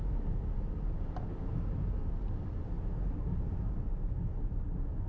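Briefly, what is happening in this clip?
Car driving, heard from inside the cabin: a steady low rumble of engine and tyre noise, with a faint click now and then.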